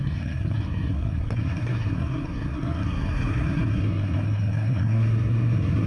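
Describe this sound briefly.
Buell Lightning X1's air-cooled V-twin engine running at low revs.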